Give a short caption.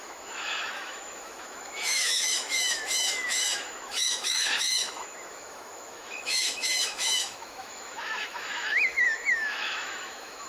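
Wild birds chirping and calling over a steady outdoor hiss: short whistled notes and chirps throughout.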